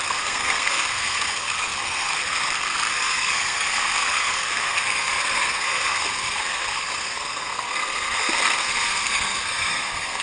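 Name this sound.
kayak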